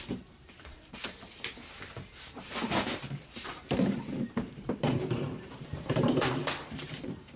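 A black mesh office chair being carried and set down: irregular knocks, bumps and rustling, with the loudest knocks about three and a half and four and a half seconds in.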